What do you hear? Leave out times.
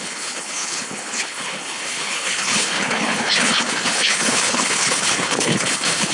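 Steady hiss and scrape of a person sliding down packed snow on their clothes without a sled, mixed with wind noise on the microphone.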